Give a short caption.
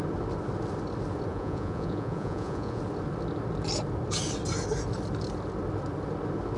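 Steady road and engine rumble inside a moving car's cabin, even throughout.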